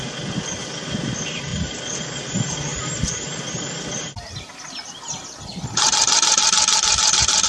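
Outdoor ambience: a low, uneven rumble with faint repeated bird chirps. About five and a half seconds in, after a short lull, a loud, rhythmic buzzing starts and lasts about two seconds.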